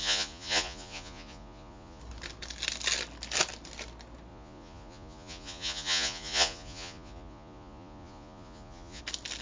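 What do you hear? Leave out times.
Foil-wrapped Panini Mosaic trading-card packs being torn open one after another, with wrapper crinkling.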